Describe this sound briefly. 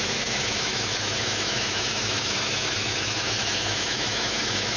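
Chicken, bell pepper and red onion sizzling in oil in a frying pan, a steady hiss.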